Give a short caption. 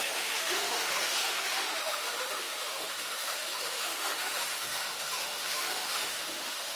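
Water jet of an artificial waterfall pouring into a pool.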